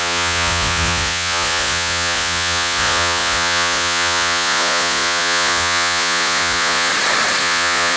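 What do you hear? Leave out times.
Waterfall rushing and splashing into a rock plunge pool, a steady hiss of falling water.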